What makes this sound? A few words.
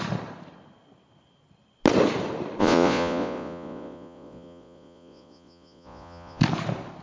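fireworks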